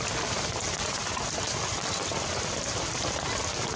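Rain falling on wet ground and leaves: a steady hiss with many scattered drip ticks.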